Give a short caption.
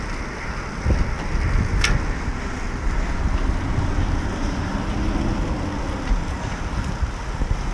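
Wind buffeting the microphone of a camera riding on a moving road bicycle, a steady low rumble mixed with road noise on a wet road.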